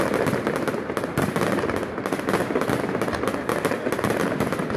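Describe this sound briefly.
Fireworks display.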